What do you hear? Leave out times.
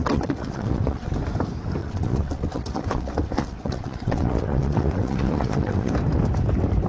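Wind buffeting the microphone with a heavy, steady rumble, and scattered clicks and taps throughout.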